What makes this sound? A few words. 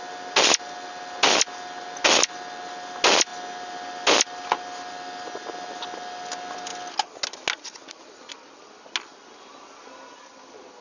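clicks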